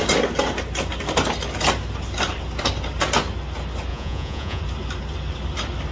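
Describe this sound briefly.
Steady low rumble of an idling vehicle engine.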